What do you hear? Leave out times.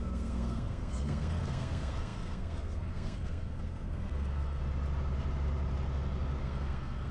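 Kenworth K200 cabover truck's Cummins diesel engine running under way, heard inside the cab. It is a steady, loud hum whose pitch steps up and swells a few times.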